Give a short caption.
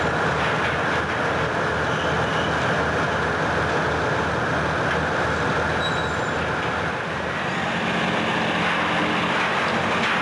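Menck cable-operated crawler excavator running: its engine runs with a low rhythmic pulsing as the machine travels on its tracks.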